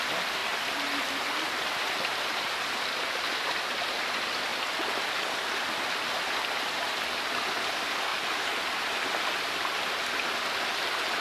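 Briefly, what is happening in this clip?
Steady, dense splashing and pattering of water as a packed mass of hybrid magur catfish fry thrashes at the surface of a crowded tank while feeding.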